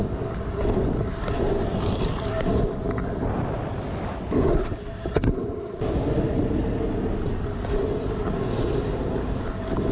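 Pro scooter's small hard wheels rolling fast over city pavement and asphalt: a steady, loud rumble that dips briefly about five and a half seconds in, with wind on the microphone and street traffic around it.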